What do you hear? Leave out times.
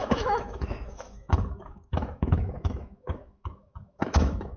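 Irregular thuds and taps of a football being kicked and bounced on tarmac.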